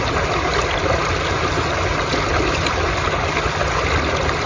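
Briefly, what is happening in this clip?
Shallow rocky stream flowing: a steady rush and trickle of water over stones.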